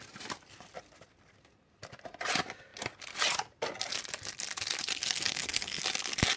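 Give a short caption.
Hands opening a small cardboard trading-card box and handling the cards inside: continuous rustling and crinkling of card and packaging.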